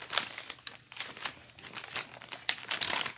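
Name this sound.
wrapping paper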